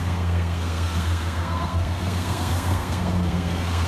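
Northern Class 142 Pacer diesel railbus running past along the platform, its underfloor diesel engine giving a steady low drone over the rumble of the wheels on the rails.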